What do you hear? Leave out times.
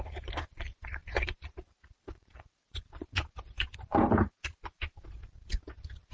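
Close-miked chewing and eating of braised beef bone marrow, with irregular wet mouth smacks and clicks.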